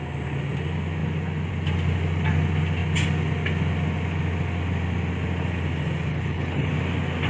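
Heavy diesel dump truck engine running steadily while the hydraulic hoist holds the bed up to tip a load of dirt and rock, with a sharp knock about three seconds in.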